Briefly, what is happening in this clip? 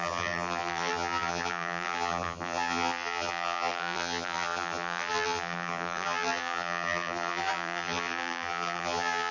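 Vintage car doing donuts.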